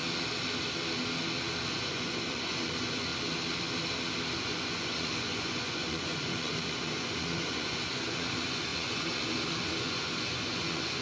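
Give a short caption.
ATR 42-500 turboprop airliner, its Pratt & Whitney PW127 engines running on the ground: a steady propeller drone under a constant high turbine whine, with no change in power.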